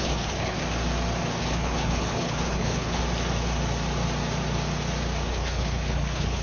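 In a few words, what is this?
water truck pump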